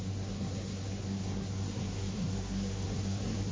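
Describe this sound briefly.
Steady low electrical mains hum with a faint hiss, slowly growing louder.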